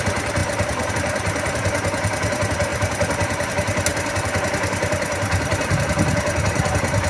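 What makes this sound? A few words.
excavator engine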